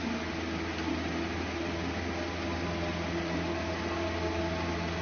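Steady low machine hum with a few faint, steady higher tones, like a fan or motor running in a small room. There is a faint click at the very start.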